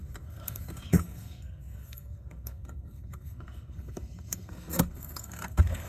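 A bunch of keys jangling while a key is tried in a door lock, with many small metallic clicks and rattles. A few louder knocks come about a second in and twice near the end.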